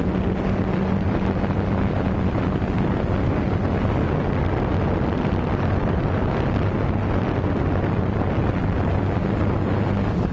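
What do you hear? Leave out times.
A small camera drone's electric motors and propellers hum steadily, the hum shifting slightly in pitch and strength as it manoeuvres, with wind rushing over its microphone.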